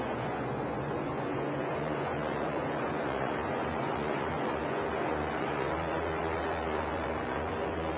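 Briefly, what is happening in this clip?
Airboat engine and propeller running under way, with wind buffeting the microphone.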